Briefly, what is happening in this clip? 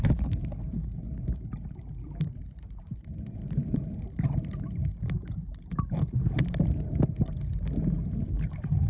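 Muffled underwater churning of water against a camera held below the surface, a heavy, uneven low rumble with scattered clicks and crackles throughout.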